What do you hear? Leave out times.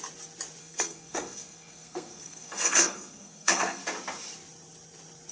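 Wooden spoon stirring thick sauce in a stainless steel frying pan: irregular light knocks and longer scrapes against the pan.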